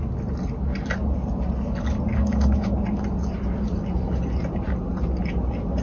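A person chewing a mouthful of vegan burger with the mouth closed: small, irregular wet clicks and smacks, over a low steady hum.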